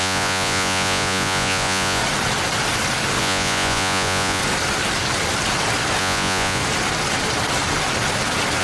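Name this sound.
rain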